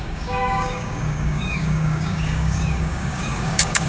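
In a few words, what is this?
kitten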